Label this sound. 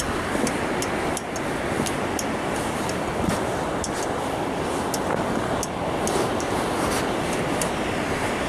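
river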